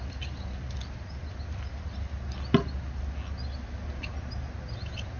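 A horse walking on an arena's sand, with faint hoof steps over a steady low rumble and one sharp knock a little before the middle.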